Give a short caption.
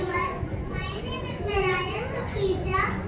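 A large group of young children chattering and calling out at once, their high-pitched voices overlapping with no single clear speaker.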